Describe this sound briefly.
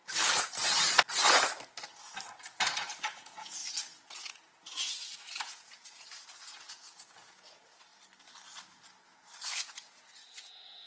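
Sliding-blade paper trimmer slicing painted paper into strips. Each push of the blade carriage along the rail makes a rasping cut.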